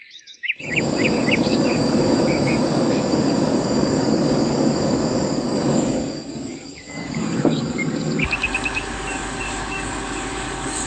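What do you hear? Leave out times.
Birds chirping behind water splashing as a small cast-iron bench vise is washed by hand in soapy water.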